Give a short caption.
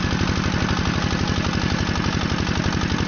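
Heavy walk-behind tractor (motoblock) engine running steadily under load as its rotary tiller mills the soil.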